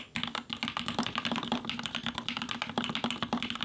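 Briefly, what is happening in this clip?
Continuous fast typing on a Prototypist J-01 custom mechanical keyboard with Gateron Lion linear switches, a carbon fibre plate and aluminium keycaps: a dense stream of keystrokes, broken by a couple of brief pauses.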